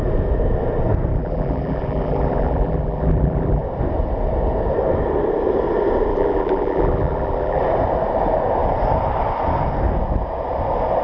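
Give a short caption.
Strong wind buffeting the camera microphone on a downhill longboard run at speed, over the steady roll of urethane wheels on asphalt.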